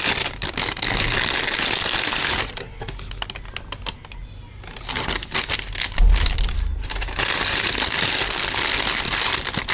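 Plastic packaging bags crinkling and rustling as they are handled, in bursts, with a quieter stretch in the middle. A dull thump about six seconds in is the loudest moment.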